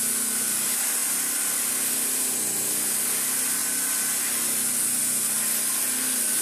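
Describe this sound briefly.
1935 Hoover 825 upright vacuum cleaner running steadily as it is pushed back and forth over a rug: motor and fan whine with airflow noise, and its belt-driven brush roll works the carpet. The freshly restored machine runs like new.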